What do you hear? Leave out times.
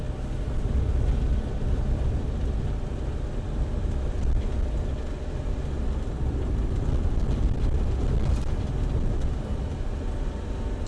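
Cabin noise of a 2006 Maruti Alto 800 on the move: a steady, loud low rumble of engine, tyres and wind.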